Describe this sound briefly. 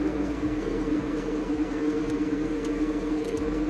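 Steady mechanical hum from a running machine, with a few faint clicks from a socket ratchet being worked on the AC compressor's mounting bolts.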